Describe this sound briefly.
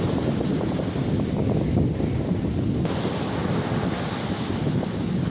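Rough sea surf breaking and washing over a concrete seawall and its concrete blocks, a continuous roar of waves with wind buffeting the microphone.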